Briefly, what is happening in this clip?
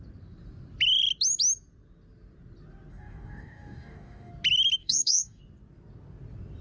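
Orange-headed thrush singing with a rough voice: two short rising calls.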